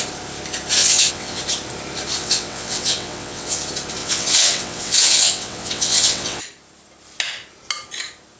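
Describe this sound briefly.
A kitchen knife making short, crisp cuts through green chili peppers and a tomato held in the hand over a glass bowl.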